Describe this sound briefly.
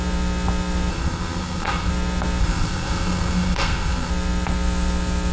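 Steady electrical mains hum in the microphone's audio.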